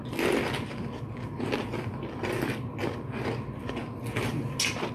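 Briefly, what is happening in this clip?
Close-up chewing and crunching of raw sweet bell peppers stuffed with cream cheese and Takis chips.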